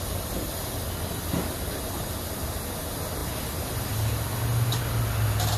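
Gasoline pumping through a fuel nozzle into a car's tank: a steady rushing hiss over a low hum that swells in the second half, with a couple of faint clicks near the end.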